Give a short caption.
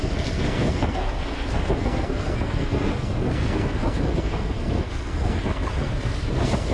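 Wind buffeting the microphone of a camera riding on a mountain bike at race speed, a steady rushing roar with scattered clicks and rattles from the bike over the trail.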